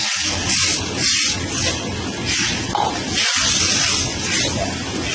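Garlic chicken gravy bubbling and hissing in a hot wok, the hiss swelling and fading over and over, with a light knock about halfway through.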